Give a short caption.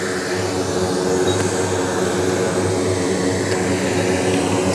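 Steady whirring hum of a small electric blower motor.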